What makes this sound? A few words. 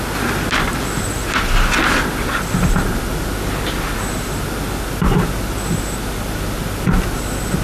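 power supply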